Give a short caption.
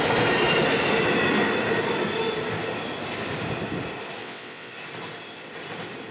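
Loaded double-stack intermodal container cars of a freight train rolling past close by, loud and steady, with a faint high squeal from the wheels.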